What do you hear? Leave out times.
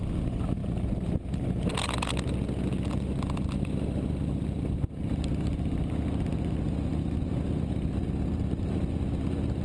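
Harley-Davidson V-twin motorcycle engine running steadily under way, heard from a camera mounted on the bike.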